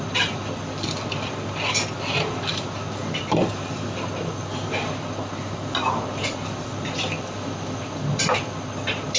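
Light, scattered ticks and pops from chicken wing adobo simmering in a nonstick frying pan, with one sharp knock a little under three and a half seconds in. Near the end a wooden spatula knocks and scrapes in the pan as the wings are stirred.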